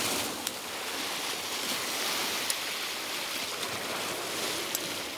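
Steady sea surf washing on a rocky shore, with wind on the microphone and a few faint ticks.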